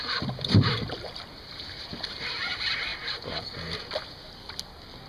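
Water sloshing and splashing around a small boat, with a brief low voice sound about a second in.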